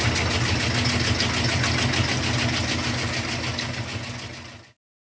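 Steady low mechanical hum of a claw-game motor with a fast, fine rattle. It slowly fades and stops about four and a half seconds in.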